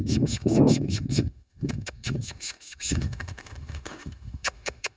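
A captured red-cowled cardinal giving a rapid series of sharp alarm chips, about seven a second, over rustling handling noise. The chips break off about one and a half seconds in, then resume more sparsely.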